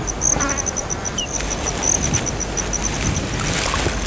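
Insects chirping in a steady, rapid, high-pitched pulse train, with a few faint clicks.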